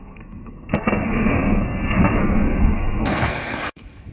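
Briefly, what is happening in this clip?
Water splashing as people jump from a boat into a lake, over a steady rushing noise.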